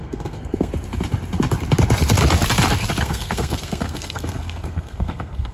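Hoofbeats of a galloping horse on a dirt track: they grow louder as it approaches, are loudest as it passes about two seconds in, then fade as it moves away.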